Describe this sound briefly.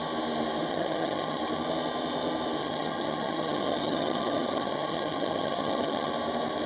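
Camera drone's propellers and motors running steadily in flight: a constant buzzing whine with a high steady tone, its pitch wavering slightly as the motor speeds change.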